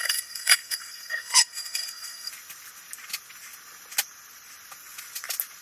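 A few light clicks and taps from a knife and hands working duck breast on a plastic cutting board, the sharpest about one and a half seconds in.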